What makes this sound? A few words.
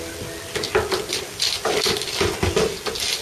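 cat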